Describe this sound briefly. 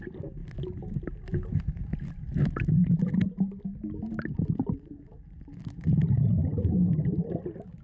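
Underwater sound on a submerged camera: muffled rumbling of water and bubbles moving around the microphone, with scattered clicks.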